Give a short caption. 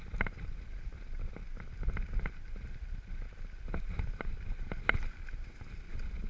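Mountain bike rolling downhill over a stony dirt trail: a steady low rumble of tyres and wind on the microphone, with irregular sharp clicks and rattles as the bike jolts over bumps.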